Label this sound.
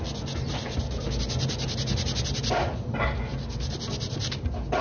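nail file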